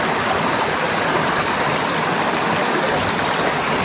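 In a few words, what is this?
stream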